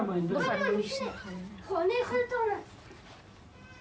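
Speech only: two short stretches of talk, with a quieter stretch near the end.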